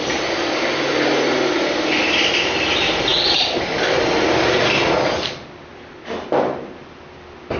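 Cordless drill boring a hole through the steel hood of a 1978 Chevy C10 for about five and a half seconds, then stopping. A few short knocks follow.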